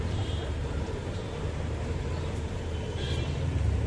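Street traffic: a steady low rumble of vehicle engines on the road, with two brief high-pitched tones, about half a second in and again a little after three seconds.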